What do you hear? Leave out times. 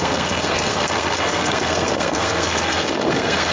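1973 GMC 6200 truck's six-cylinder gasoline engine running steadily.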